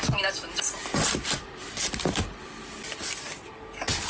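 Albums being placed and slid into a cardboard box: a few short knocks and scuffs, the loudest near the end.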